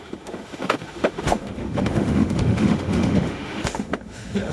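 Glider accelerating along the ground on its launch run: irregular knocks and rattles as the airframe bumps over the ground. A low rumble builds from about two seconds in.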